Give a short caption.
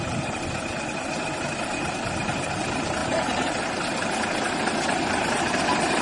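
The Gulflander diesel railmotor approaching and passing close by.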